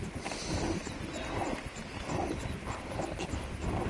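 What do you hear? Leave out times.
Lionesses feeding on a carcass: faint tearing, chewing and the odd crunch.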